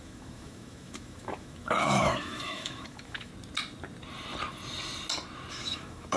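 A man finishing a chugged glass of beer, with mouth and breath sounds: a short loud exhale about two seconds in and a few small clicks. Near the end comes a loud cluster of knocks and noise as the emptied glass is set down on the wooden bar top.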